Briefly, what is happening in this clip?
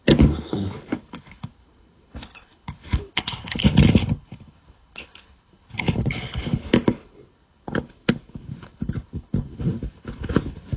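Screwdriver turning out the base screw of a diecast toy London taxi, with the model handled in the fingers: a long run of small scrapes and clicks, and a few louder knocks.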